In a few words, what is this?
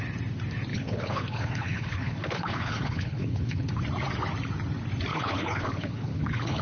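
water splashing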